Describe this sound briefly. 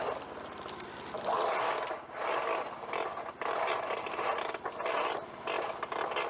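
Portable bandsaw sawmill's gasoline engine running steadily, with an uneven scraping, rattling noise over it.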